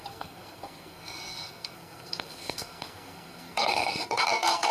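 Kitchen dishes and utensils clinking and clattering on a countertop: a few light clicks, then a loud, dense run of clatter about four seconds in that lasts about a second.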